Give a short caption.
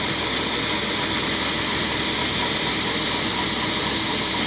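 John Deere 2056 combine harvester running while emptying its grain tank through the unloading auger: a steady engine and auger drone under a loud, even hiss of shelled corn streaming into a trailer.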